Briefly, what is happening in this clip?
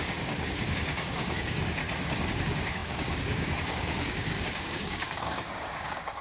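Blue passenger coaches of an express train passing at speed: a loud, steady rush and rattle of wheels on the rails.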